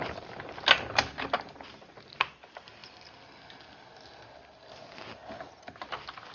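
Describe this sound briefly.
Small antique hand-cranked metal planer being worked by hand: irregular clacks and knocks from its mechanism and ratchet feed, with stretches of rasping noise between them.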